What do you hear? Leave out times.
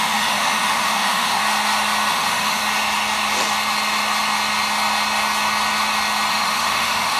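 Electric heat gun running steadily, a blowing whir with a steady hum, as it dries freshly brushed-on paint on a wooden knob.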